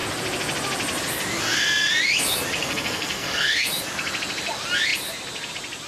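A cicada singing in a repeating phrase: a rising sweep followed each time by a rapid pulsed buzz, about four times. The first sweep is the loudest and the later ones grow fainter.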